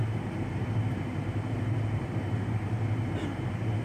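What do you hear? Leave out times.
Steady drone inside an airliner cabin on the ground, from the jet engines at low power, with a strong low hum and a faint steady high whine.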